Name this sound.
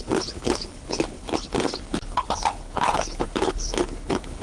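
chalk chewing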